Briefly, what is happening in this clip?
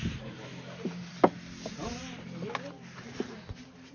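EV charging cable being handled and wound up at the wall-mounted charger: soft rubbing with several light knocks.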